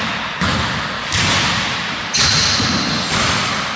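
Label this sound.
basketball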